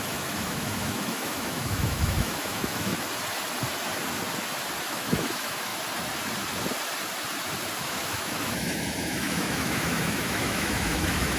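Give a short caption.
Steady rushing noise with no tones.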